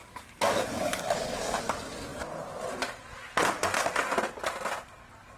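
Skateboard jumping a six-stair: a loud slam on the concrete about half a second in, then urethane wheels rolling with small knocks. A second burst of clattering and rolling comes about three and a half seconds in and stops abruptly near the end, as the board rolls away from a bailed landing.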